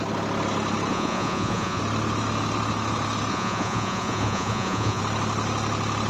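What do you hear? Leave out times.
Swaraj 742 XT tractor's diesel engine running steadily under way, heard from the driver's seat.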